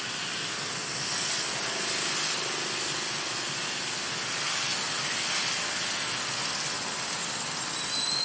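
Steady rushing background noise of the open air. A brief, high, whistle-like call sounds for under a second near the end.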